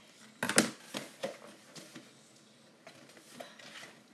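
Cardboard Lego box being cut and pulled open with scissors: a sharp snap or knock just under a second in, then several lighter clicks and rustles of cardboard.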